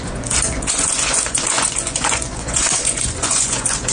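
Clear plastic seal strip being peeled off a plastic Zuru 5 Surprise capsule ball, crinkling and crackling in a string of irregular short crackles.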